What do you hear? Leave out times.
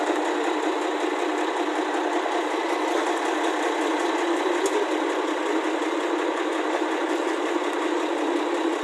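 Heavy diesel engine idling steadily, with a few faint clicks.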